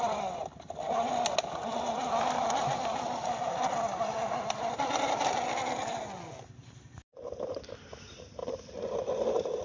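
Plastic toy vehicles' wheels rolling across rough concrete as they are pushed by hand, a steady rolling noise. It breaks off about six and a half seconds in and starts again a moment later.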